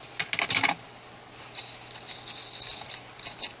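Roll of red-liner double-sided tape being handled, with a few sharp clicks, then a strip pulled off the roll with a high, papery hiss lasting about a second and a half, followed by a couple more clicks.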